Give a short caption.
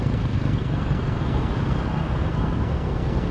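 Motorbike traffic on a city street: steady engine and wind rumble.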